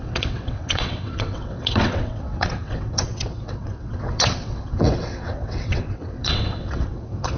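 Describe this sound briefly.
Close-miked chewing of soft doughnuts: irregular wet mouth clicks and smacks throughout.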